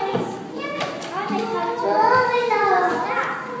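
Young children's voices: a child answering quietly, with other children murmuring.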